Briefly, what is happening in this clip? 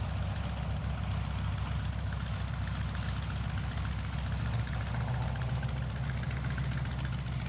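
Radial engine of a North American T-28B Trojan, a Wright R-1820 Cyclone nine-cylinder, running at low power as the aircraft lands and taxis. It makes a continuous low drone.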